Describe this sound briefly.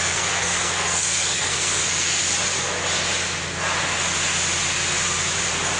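Steady mechanical running noise from heavy machinery: a constant low hum under a broad hiss.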